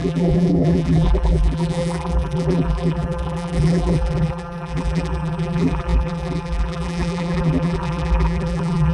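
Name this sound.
vehicle engine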